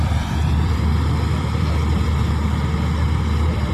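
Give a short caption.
Kuldeep combine harvester running steadily while harvesting rice: a constant engine and machinery drone with a strong low hum and a layer of steady higher whine.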